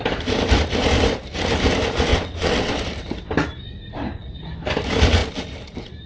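Fabric rustling and crinkling as cloth is handled, in several bursts with short pauses between them and a sharp click near the end.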